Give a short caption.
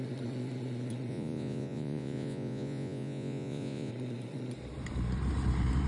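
Steady hum of an idling engine.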